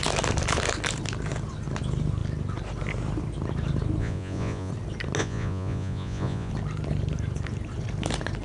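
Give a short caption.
House cats eating a treat.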